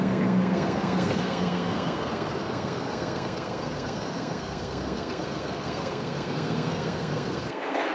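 A tram passing close by on a city street, with steady traffic noise. A low hum near the start fades after about two seconds, and the sound cuts off abruptly just before the end.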